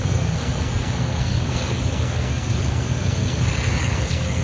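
Car ferry's diesel engine running steadily under way: an even low hum with a constant hiss over it.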